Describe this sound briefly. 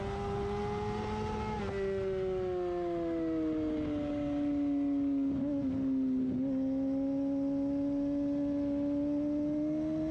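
Yamaha YZF-R6 inline-four with a LeoVince SBK full-system exhaust, ridden hard on track and held high in the revs.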